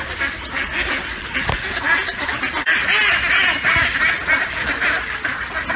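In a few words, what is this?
duck flock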